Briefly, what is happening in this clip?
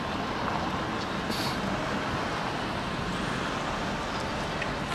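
Steady road traffic noise of a busy city street.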